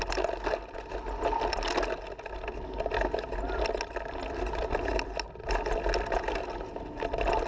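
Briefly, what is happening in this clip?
Mountain bike riding fast down a dirt singletrack, heard from a camera on the bike or rider: a steady rush of wind and tyre noise with frequent rattles and knocks as the bike goes over roots and bumps.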